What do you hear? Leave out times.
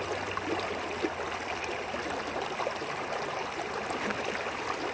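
Shallow mountain creek flowing over stones, a steady rush of water.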